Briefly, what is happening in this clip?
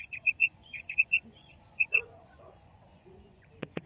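Recorded call of a female quail (batair), the kind played as a lure for quail hunting.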